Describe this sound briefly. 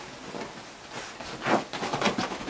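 A whippet rolling and scrambling on a bed: irregular rustling of the duvet and bedding with soft thumps.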